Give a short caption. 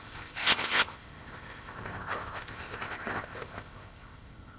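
Fishing and camping gear being handled at a bivvy shelter.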